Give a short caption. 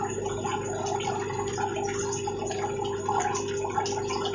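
Aquarium equipment running: a steady electric pump hum with water trickling and dripping in the tanks. Scattered light crinkles from a foil medicine sachet being turned over in the hands.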